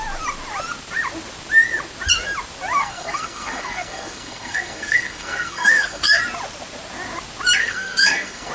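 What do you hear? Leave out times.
Twelve-day-old Dalmatian puppies squeaking and whimpering.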